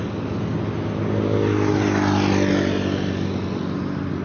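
An engine passing by, swelling to its loudest about two seconds in and then fading.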